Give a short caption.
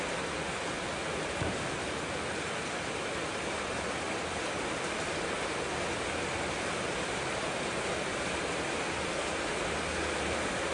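Heavy rain falling steadily, a dense, even hiss with no break.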